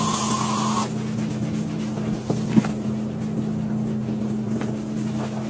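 Aerosol stainless-steel cleaner hissing as it is sprayed onto a fridge door, stopping about a second in, followed by a cloth wiping the steel with soft rubbing and a sharp click near the middle. A steady low hum runs underneath.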